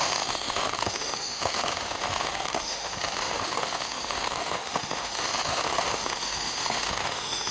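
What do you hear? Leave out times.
Aerial fireworks going off without a break.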